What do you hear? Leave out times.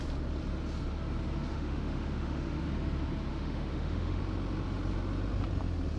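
BMW 750d's quad-turbo straight-six diesel idling steadily, a low even hum heard from outside the car.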